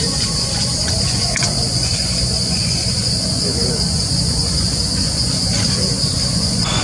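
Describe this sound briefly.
Steady high-pitched drone of insects, with a few sharp clicks.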